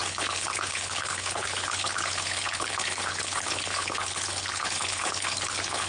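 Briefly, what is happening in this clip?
Batter-coated chicken pieces deep-frying in hot oil.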